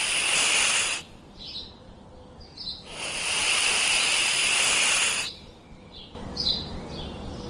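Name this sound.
birds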